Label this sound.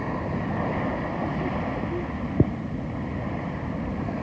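waves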